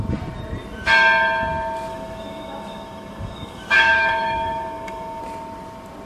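A church bell struck twice, about three seconds apart, each stroke ringing on and slowly dying away.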